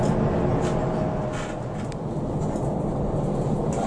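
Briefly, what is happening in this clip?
Intercity bus heard from inside the cabin on the move: steady engine drone and road noise, with scattered light rattles.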